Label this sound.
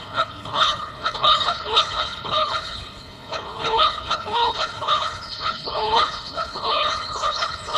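goose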